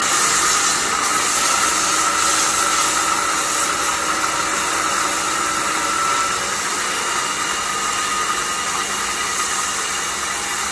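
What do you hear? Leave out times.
DPM CNC bed mill's spindle head running: a steady mechanical hum with a whine that rises slightly in pitch.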